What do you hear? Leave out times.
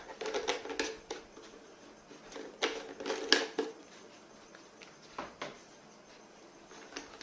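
Plastic clicks and rattles from a Buildskill BPS2100 Pro HVLP paint sprayer being turned over and handled.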